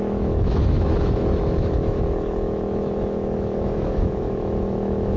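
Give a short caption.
STH-10 outdoor warning siren sounding a steady tone, made of many notes at once and holding one pitch throughout.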